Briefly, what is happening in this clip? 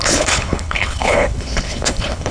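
A person chewing and biting food close to the microphone, with many sharp, irregular crunches, over a low steady hum.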